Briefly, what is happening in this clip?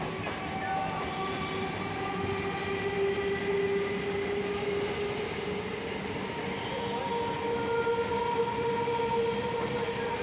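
Electric multiple-unit local train pulling away and running past close by: a steady electric whine that creeps slowly up in pitch as it gathers speed, over the rumble of wheels on rail.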